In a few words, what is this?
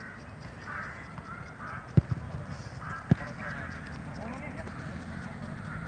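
football kick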